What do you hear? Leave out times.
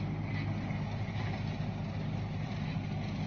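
Tractor engine working under load pulling a super seeder, its rotary blades churning through the soil and cane stubble in a steady rumble.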